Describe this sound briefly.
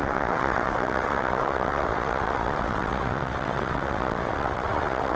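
Steady wind rush on a helmet-mounted action camera riding a 2015 Yamaha FZ-07 motorcycle at about 40 mph, with the bike's engine and road noise buried in it.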